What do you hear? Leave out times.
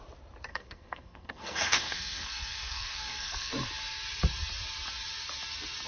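Compressed air from an air compressor hose hissing into a tractor tire through the valve stem.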